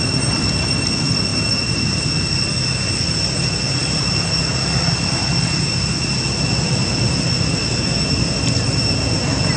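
Steady outdoor background noise: a constant low rumble with an unbroken high-pitched whine over it.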